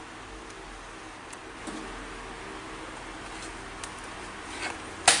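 Low steady room hum with a few faint plastic ticks, then one sharp snap near the end as the laptop keyboard's plastic retaining clip pops free of the palm-rest frame.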